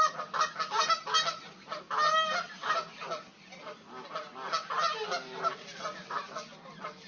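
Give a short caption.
Geese honking loudly and over and over in noisy bouts.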